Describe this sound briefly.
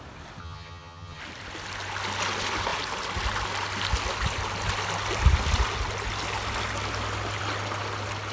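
Fast river water running over a shallow riffle.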